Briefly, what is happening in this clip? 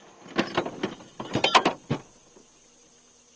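Hollow knocks, clunks and scrapes of two boat hulls bumping together, an aluminium jon boat against a fibreglass bass boat held alongside by hand.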